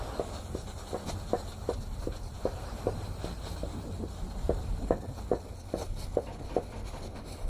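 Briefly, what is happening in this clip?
Compressed-air blow gun hissing as it blows dust out through a scooter's pleated air filter.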